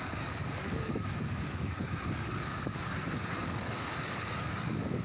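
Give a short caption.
Small sea waves breaking and washing up a sandy beach in a steady rush and hiss, with wind rumbling on the microphone.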